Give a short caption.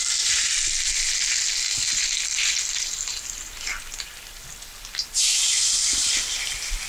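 Seasoned red snapper fillets sizzling as they are laid into hot olive oil in a cast iron skillet. The sizzle starts at once and slowly dies down.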